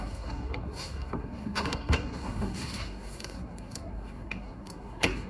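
Bent steel rod clamped in a bench vise being levered and twisted by hand, giving scattered metallic clicks and creaks over a low steady hum.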